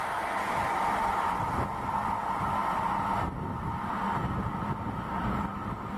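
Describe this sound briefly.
Intermodal freight train of container wagons passing at speed close by: a steady loud rumble of wheels on rails and wagons rushing past.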